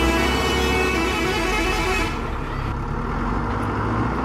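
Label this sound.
RC truck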